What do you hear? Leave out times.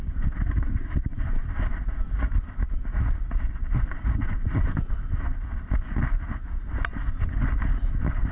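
Muffled rumbling and rubbing from a GoPro camera mounted on a moving dog's harness, with many irregular knocks.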